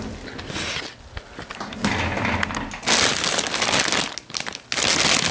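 Clear plastic packaging crinkling and rustling as it is handled and opened, louder from about halfway through, with a short break near the end.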